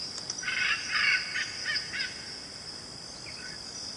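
Echidna sound played for the listener: a quick run of about six short, faint calls in the first two seconds or so, then two fainter ones near the end.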